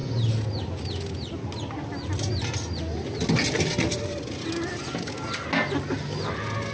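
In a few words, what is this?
bird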